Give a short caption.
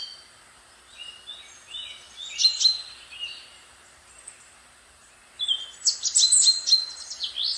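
Songbirds singing: a string of quick, high, varied chirping phrases with short pauses between them, over a faint steady hiss.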